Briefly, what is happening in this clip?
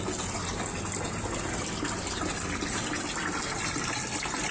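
Small garden water feature running: a steady stream of water falling from a tipped pot into a basin of water.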